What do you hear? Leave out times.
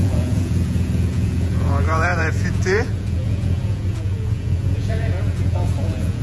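Naturally aspirated four-cylinder engine of a Fiat Uno 1.6R, built with a Bravo 288 camshaft and FuelTech injection, idling loudly with several quick throttle blips.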